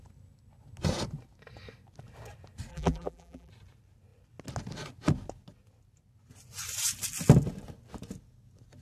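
Intermittent rustling and scraping noises: a few short bursts, then a longer, louder rustle about six and a half to seven and a half seconds in.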